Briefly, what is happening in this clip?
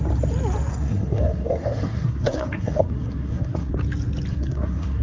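Water sloshing and gurgling around a kayak as it is paddled.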